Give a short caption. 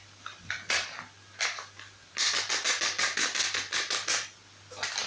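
Paper sachet of baking powder being shaken and flicked empty over a mixing bowl.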